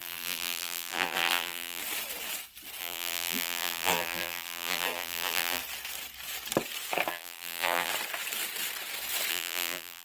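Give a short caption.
An orange bag being crumpled and rustled as hands pull it out of a cardboard box packed with rocks.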